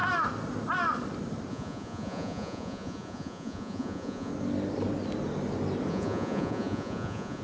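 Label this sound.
crow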